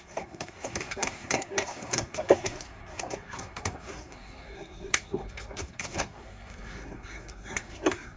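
Newfoundland puppy lapping and splashing water from a steel bowl in a silicone holder: a quick irregular run of wet clicks and slaps, with a few sharper knocks of the bowl.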